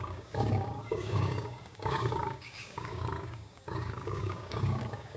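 A male lion and a lioness snarling and growling at each other in a squabble, in a run of loud, deep, rough bursts coming about every half second to a second.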